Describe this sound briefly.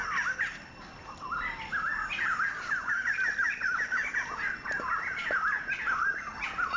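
Birds chirping busily throughout, with sharp scraping clicks now and then from a cleaver scraping scales off a fish.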